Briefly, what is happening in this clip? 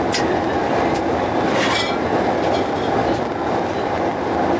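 Steady running noise of a moving Eurostar Italia passenger train, heard inside the carriage.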